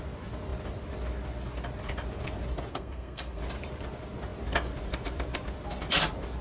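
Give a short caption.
Scattered light clicks and knocks of a plastic remote-control case and its circuit board being handled and worked with a small screwdriver.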